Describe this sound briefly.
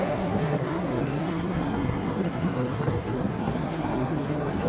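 Vehicle driving along a country road, heard from a microphone mounted outside at the window: steady engine, tyre and wind noise.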